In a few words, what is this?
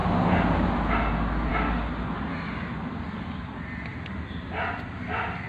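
water splashing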